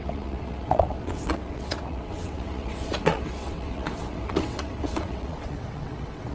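Scattered light clicks and taps from handling, over a low steady hum.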